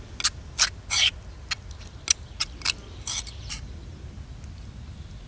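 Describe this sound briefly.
Steel knife blade scraping and tapping against a stone mortar as a herb-and-kohlrabi paste is scooped out.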